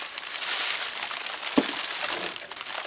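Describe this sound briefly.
Crinkling and rustling handling noise as the solar heating panel is moved back into position beside the plastic-wrapped duct.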